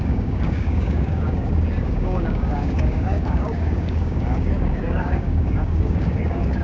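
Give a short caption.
Steady low rumble on the open water around an outrigger fishing boat, with distant shouted calls from the fishermen a few times.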